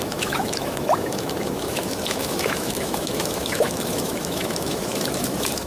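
Meltwater trickling and pouring at the edge of thawing ice, steady, with many small scattered clicks and splashes.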